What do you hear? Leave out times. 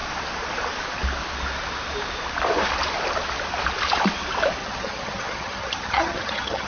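Shallow stream running steadily.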